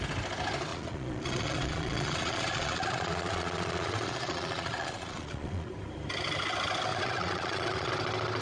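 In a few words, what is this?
hammer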